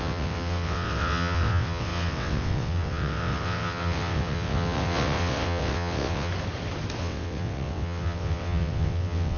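Wind buffeting the microphone over the steady low rumble of a boat running at sea, with water washing past the hull.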